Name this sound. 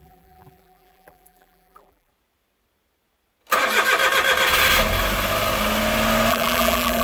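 truck engine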